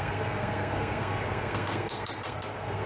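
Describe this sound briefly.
A metal ladle clinking against a wok as a curry is stirred.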